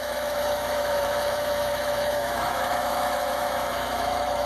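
The freshly rebuilt VW EA111 1.0 four-cylinder engine of a Gol idling steadily on its first run after the rebuild, with a steady whine over it.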